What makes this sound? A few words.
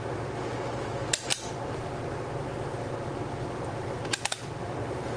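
rifle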